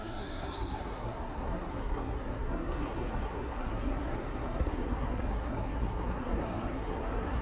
berlin main station, hall - berlin, main station, hall
soundmap d: social ambiences/ listen to the people - in & outdoor nearfield recordings
Berlin, Germany, 25 May 2009, 10:28